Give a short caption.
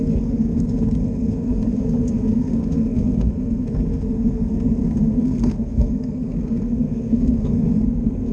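Steady hum and low rumble of a small ride-on vehicle rolling along a paved path, its motor or drive giving an even tone that holds throughout.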